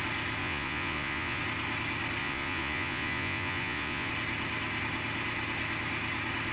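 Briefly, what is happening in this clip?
A diesel engine idling steadily, an even hum that holds the same speed throughout with no revving.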